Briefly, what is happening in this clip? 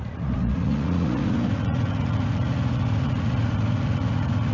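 Cummins L10 inline-six diesel engine running: idling.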